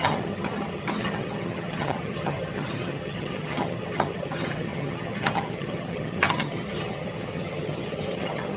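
A perforated metal slotted spoon scraping and clinking against an aluminium kadhai as makhana (fox nuts) are turned over in a little ghee. The knocks come irregularly, about one every second, over a steady low hum.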